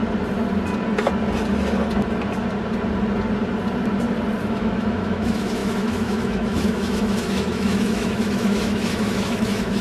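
Raw ground meat, egg and breadcrumbs being kneaded by a plastic-gloved hand in a frying pan, with soft squishing and glove crinkling that gets busier about halfway through. All of it sits over a steady low hum.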